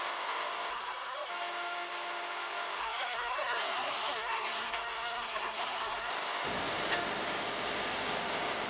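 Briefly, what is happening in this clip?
Beef and onion-spice masala frying in an aluminium pressure cooker: a steady sizzling hiss with a wooden spatula scraping and stirring in the pot.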